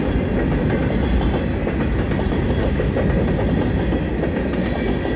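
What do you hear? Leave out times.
Freight cars of a Union Pacific manifest train rolling past steadily, with a continuous rumble and rattle and wheels clacking over the rails. A thin, steady high-pitched tone runs through it.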